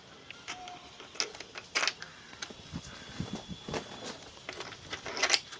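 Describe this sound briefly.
Irregular light clicks and taps of small metal parts being handled, as a nut is worked onto a threaded rod by hand.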